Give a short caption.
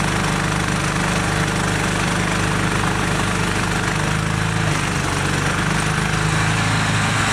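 Engine of a six-wheel-drive Argo amphibious ATV running steadily under load as the chained tires churn through deep mud.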